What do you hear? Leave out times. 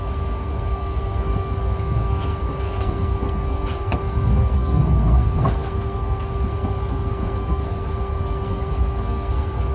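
Heathrow ULTra pod, a small battery-electric rubber-tyred personal rapid transit car, running along its concrete guideway, heard from inside the cabin. A steady whine sits over a low rumble that swells and eases, with occasional knocks and rattles.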